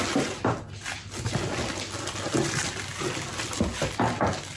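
Plastic wrap and styrofoam packing crinkling and rustling as a wrapped item is lifted out of a cardboard box, with a few sharp clicks and knocks, two close together near the end.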